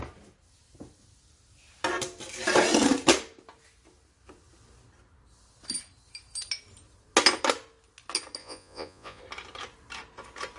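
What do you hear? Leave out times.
Metal parts of a cut-off saw clinking and knocking as the arbor flange, abrasive wheel and arbor nut are fitted and tightened with an adjustable wrench. Scattered sharp clinks.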